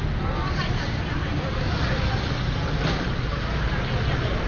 Ln., Guandong Rd., East Dist., Hsinchu City - Traditional market streets
Traditional market streets, Binaural recordings, Sony PCM D100+ Soundman OKM II
Hsinchu City, Taiwan, 12 September, ~09:00